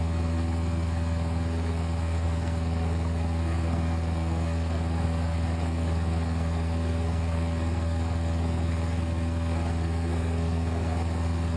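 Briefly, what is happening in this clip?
Cessna 172's piston engine and propeller droning steadily in cruise flight, heard inside the cabin: a loud, even low hum with steady tones above it.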